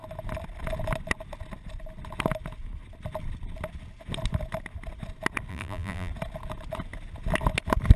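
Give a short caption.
Mountain bike rolling fast down a rough dirt trail covered in dry fallen leaves: a steady rush of tyre noise, with frequent rattles and knocks from the bike over bumps.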